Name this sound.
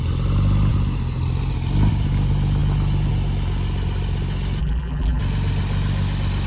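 truck engine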